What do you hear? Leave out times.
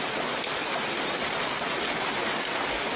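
Fast mountain river rushing over rocks: a steady wash of water noise.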